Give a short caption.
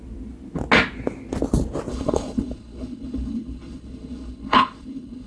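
Handling noise from a phone camera held to a microscope eyepiece being moved.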